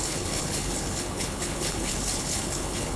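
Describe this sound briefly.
Dry rice grains pouring from a plastic tub into a plastic grinder hopper: a steady hiss that thins into a patter of separate grains as the flow eases and grows quieter.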